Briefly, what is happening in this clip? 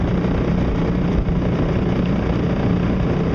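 Electric drive motor of a solar-powered boat running steadily with a constant hum, turning a new propeller, over water rushing along the hull as the boat moves under way.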